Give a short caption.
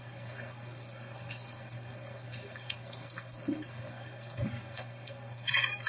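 Light clicks and taps from hands working a raw whole chicken in a glass baking dish, tucking seasoning under the pierced skin.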